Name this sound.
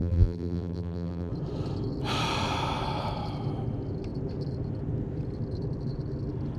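breathing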